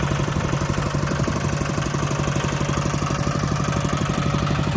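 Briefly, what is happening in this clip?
Kubota engine running steadily with a rapid, even firing beat.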